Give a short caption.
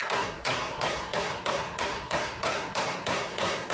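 Hammer blows on the metal tabs under a vintage stool's steel seat pan: a few single strikes.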